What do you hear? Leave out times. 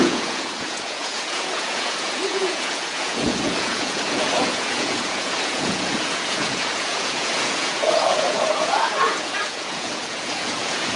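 Heavy rain falling steadily, with a stream of water pouring off the roof and splashing onto the wet concrete yard.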